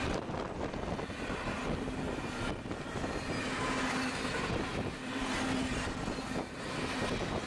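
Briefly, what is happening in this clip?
Double-stack intermodal container cars rolling past on steel rails: a steady rumble and rattle of wheels and cars.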